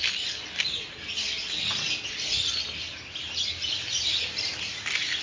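Crisp fried fuchka (pani puri) shells being crushed in the hand: a dense, continuous crackling crunch with many sharp snaps. The crackle is the sign of shells fried and dried fully crisp.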